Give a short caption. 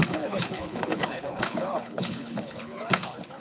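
Steel one-handed swords striking shields and plate armour in a bout between armoured fighters: a quick run of sharp clashes, a dozen or more, irregularly spaced, over the murmur of spectators' voices.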